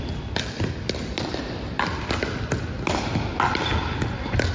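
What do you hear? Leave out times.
Pickleball rally.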